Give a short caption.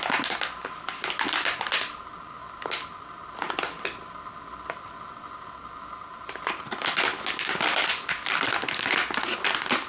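Crinkling of a metallized plastic cookie pouch being handled and torn open across the top, in repeated bursts with short pauses.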